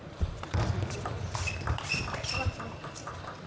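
Table tennis rally: a table tennis ball clicking off paddles and the table in quick succession, with the loudest knock about half a second in and a brief high squeak around the middle.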